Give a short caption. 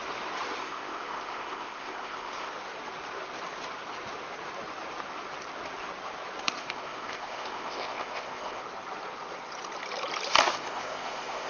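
Shallow mountain stream running over rocks, a steady rushing noise. Over it come a handful of sharp clinks and scrapes of a small metal shovel digging gravel among stones for gold panning.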